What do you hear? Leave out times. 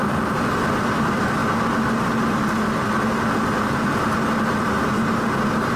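General Electric CT7-9B turboprop engine of a Saab 340B Plus running steadily after start, with its propeller turning, heard from inside the cabin. It makes a loud, even drone: a low hum under a higher whine.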